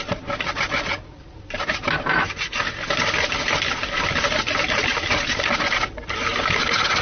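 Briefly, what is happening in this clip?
Wire whisk beating pancake batter in a plastic bowl: fast, rapid clicking and scraping of the wires against the bowl. It comes in several spells with short pauses.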